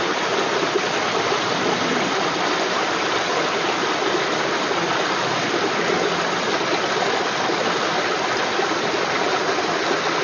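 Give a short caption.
A mountain stream rushing steadily over rocks.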